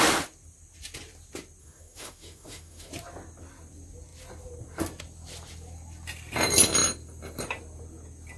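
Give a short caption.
Light knocks, clicks and scrapes of a motorcycle rear wheel and its sprocket being handled and fitted back into the swingarm.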